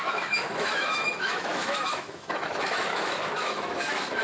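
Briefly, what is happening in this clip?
Wheels of a 1915 Baldwin 0-6-2T steam locomotive train rolling along the rails through a curve, squealing on the curve with a clickety-clack over the rail joints.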